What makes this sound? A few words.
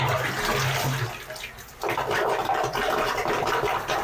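toilet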